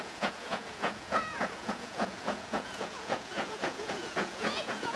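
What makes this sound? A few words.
steam locomotive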